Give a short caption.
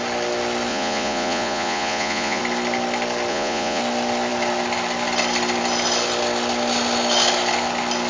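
Bench grinder running with a steady hum.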